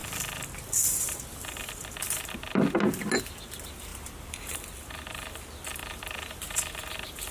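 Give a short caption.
Intermittent knocks, clinks and scrapes of a wooden spoon in a stainless steel bowl of food.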